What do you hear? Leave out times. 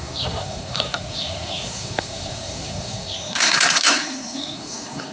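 Birds chirping over a steady low hum, as picked up by a doorbell camera's microphone.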